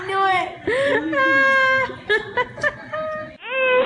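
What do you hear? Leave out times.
A boy laughing hard in short repeated bursts.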